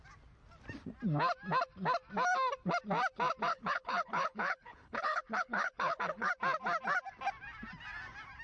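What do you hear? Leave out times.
Hand-blown goose calls clucking and honking over a flock of geese calling overhead.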